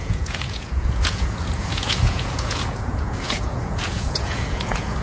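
A child's footsteps crunching on gravel, a few scattered irregular crunches over a low rumble.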